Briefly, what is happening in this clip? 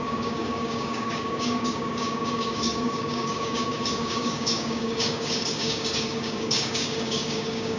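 Steady mechanical hum of a motor running.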